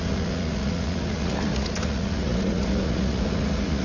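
Steady low background hum with a constant low tone, and a few faint computer mouse clicks about one and a half to two seconds in.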